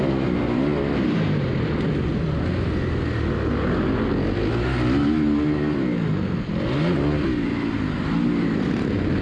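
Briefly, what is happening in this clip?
Motocross bike engine heard from on board while riding a dirt track.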